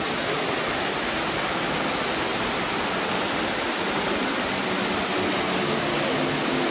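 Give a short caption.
Ruby Falls underground waterfall rushing in its cave: a steady, even roar of falling water that grows slightly louder.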